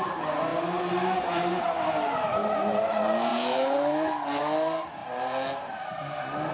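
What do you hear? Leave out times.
BMW Z3 drift car's engine held high in the revs, its pitch wavering up and down as it spins donuts, with the rear tyres squealing and spinning in a burnout.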